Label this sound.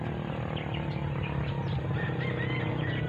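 bird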